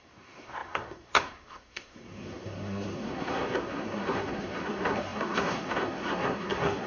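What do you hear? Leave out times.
Aldi front-load washing machine turning its drum during the wash stage of a cotton intensive cycle: a steady motor hum with the laundry tumbling.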